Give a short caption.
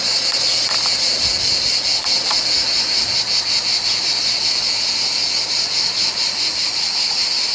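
Insects chirring in a steady, fast-pulsing high-pitched chorus.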